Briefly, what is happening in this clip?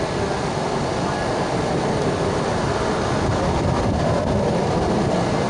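Steady highway traffic noise.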